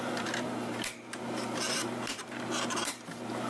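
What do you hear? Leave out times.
Sharp plastic clicks as memory modules are pressed home in a Dell OptiPlex GX620's DIMM slots and the retaining latches snap shut.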